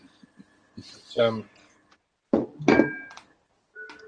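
A lull in a conversation: mostly quiet, broken by a few short voice sounds, ending with a hesitant "uh" near the end.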